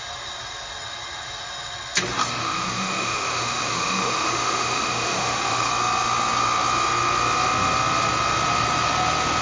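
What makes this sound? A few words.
heat pump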